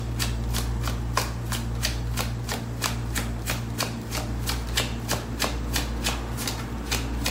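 A tarot deck being shuffled overhand by hand, the cards slapping together in quick, regular strokes about three times a second.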